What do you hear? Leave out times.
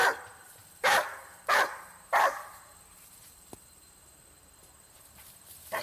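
A dog barking over and over, about a dozen short, loud barks in quick succession.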